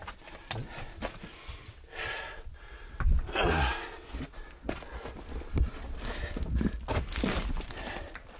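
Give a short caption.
People scrambling over loose rock and old mine timbers: scuffing footfalls and knocks at irregular intervals, with a few louder thumps, and faint voices now and then.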